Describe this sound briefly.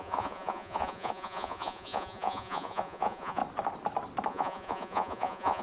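Hooves of two horses clip-clopping steadily on a gravel path, a quick, even run of sharp knocks.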